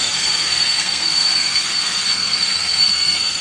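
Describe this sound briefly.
Container freight train behind an ES 64 F4 (Class 189) electric locomotive braking to a stop.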